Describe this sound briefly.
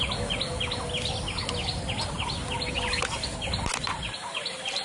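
A long run of rapid, evenly repeated high chirps from a calling animal.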